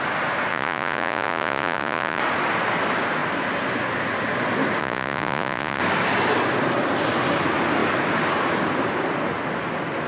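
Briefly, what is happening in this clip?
Steady road traffic noise from dense, slow-moving motorway traffic: a continuous haze of engines and tyres that slowly swells and eases as vehicles pass.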